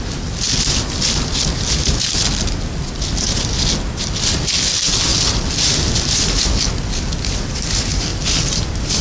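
Young red fox rustling and scratching about close to the microphone: faint, irregular short rustles and crackles, loudest about four and a half seconds in.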